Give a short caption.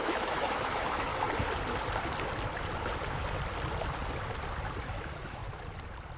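Steady rush of running water from a rock waterfall feature.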